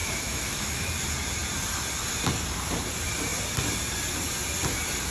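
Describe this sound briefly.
Steady outdoor rumble, like a constant background noise, broken by about five sharp knocks at uneven intervals.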